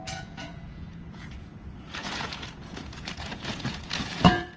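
Plastic packaging wrap rustling and crinkling as it is pulled about in a cardboard box, with one sharp knock and a short metallic ring near the end.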